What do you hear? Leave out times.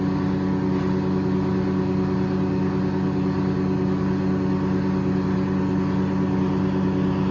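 Old engine powering a circle sawmill, running steadily with no cutting heard.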